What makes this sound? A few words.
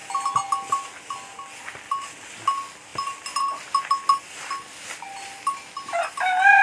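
goat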